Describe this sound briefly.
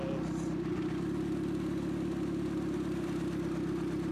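Turbocharged 1995 Acura Integra's B18 four-cylinder idling steadily, running on all four cylinders now that its valve lash has been adjusted to cure a misfire.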